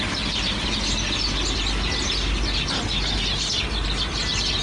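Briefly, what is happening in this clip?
Small birds chirping and twittering continuously, many short calls overlapping, over a steady low outdoor rumble.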